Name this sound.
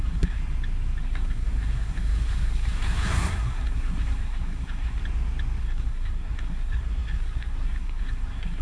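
car engine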